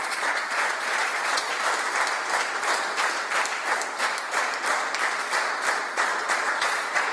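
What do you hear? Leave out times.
The final piano chord dies away.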